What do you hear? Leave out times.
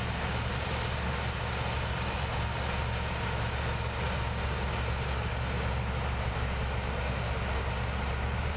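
Rice combine harvester and the tractor pulling a bankout wagon running close by: a loud, steady diesel engine drone over a constant mechanical rush.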